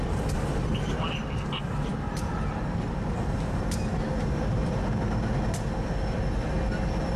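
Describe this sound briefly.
Passenger train rolling slowly past at close range.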